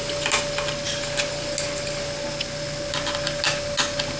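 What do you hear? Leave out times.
Small Phillips screwdriver turning out tiny screws on a netbook's metal memory cover plate.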